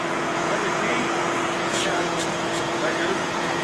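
Mobile crane's engine running steadily with a constant hum while it holds a roller-coaster car aloft, with three sharp clicks about halfway through.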